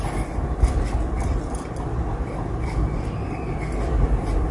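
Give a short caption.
Knife peeling a raw potato by hand: a run of short scraping strokes of the blade against the skin.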